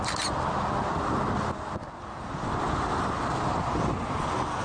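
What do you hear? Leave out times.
Steady rumble of road and airport traffic: cars on the road beside the airfield mixed with a widebody jet taxiing past.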